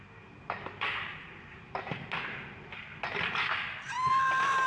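Sharp plastic-and-metal knocks, mostly in pairs, as an inline slalom racer skates through the flexible slalom gates. Near the end a loud, high, sustained cry-like tone starts and slowly falls in pitch.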